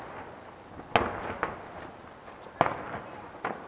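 Fireworks aerial shells bursting in the night sky: five sharp bangs a second or less apart, the loudest near three seconds in, each fading away in a trailing rumble.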